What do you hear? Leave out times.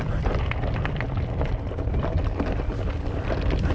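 Mountain bike riding down a dirt and rock singletrack: tyres rolling over dirt and loose stones with many short clicks and rattles from the bike, over a steady low rumble of wind on the camera's microphone.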